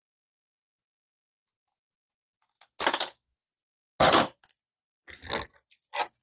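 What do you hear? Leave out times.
Stiff plastic clamshell packaging being handled and opened.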